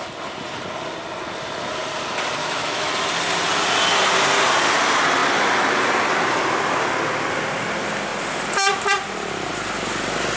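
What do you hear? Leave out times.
Container semi-trailer trucks passing close by, their engine and tyre noise swelling as one goes past.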